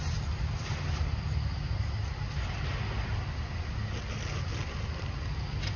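Outdoor forest ambience: a steady low rumble of wind on the microphone under a thin, steady high insect drone, with a few faint clicks about half a second in and again about five and a half seconds in.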